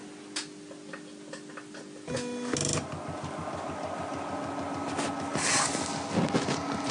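Homemade printer built from DVD-drive mechanisms, its stepper motors stepping the pen carriage with a fast mechanical ticking buzz over a steady hum. A faint hum and a few clicks come first; after about two seconds the mechanism starts with a loud rattle, with a louder scratchy stretch about six seconds in.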